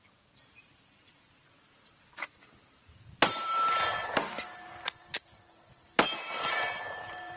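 Two Glock 48 pistol shots about three seconds apart, each followed by a metallic ringing that dies away over a couple of seconds, with a few light clicks between them.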